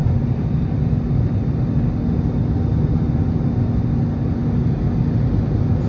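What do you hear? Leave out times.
Airbus A320 jet engines heard inside the cabin during the climb after takeoff: a steady low roar with a faint steady hum under it.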